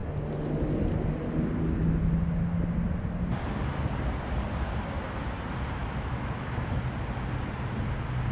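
Steady hum of road traffic. A bicycle rolls close past about half a second in. The sound changes abruptly about three seconds in, and a low steady hum carries on after it.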